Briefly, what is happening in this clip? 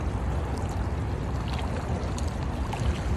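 Small waves lapping and splashing over a shoreline of matted plant stems, a steady wash of water with small ticks of splashing, under a heavy rumble of wind on the microphone.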